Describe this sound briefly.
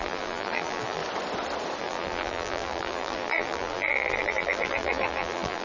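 Red grouse calling: scattered single call notes.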